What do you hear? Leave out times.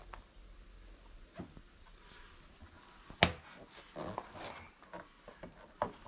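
Plastic tailgate trim panel being pulled loose by hand: scraping and rattling.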